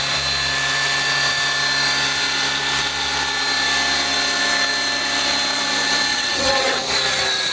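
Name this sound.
RC helicopter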